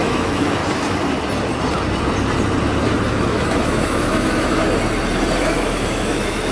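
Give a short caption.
Road traffic passing close by.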